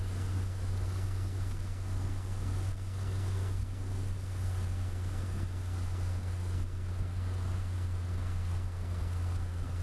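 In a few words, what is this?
car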